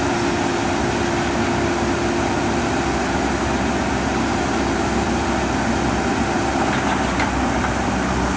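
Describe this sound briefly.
Diesel engines of a JCB backhoe loader and an Eicher tipper truck running steadily during loading.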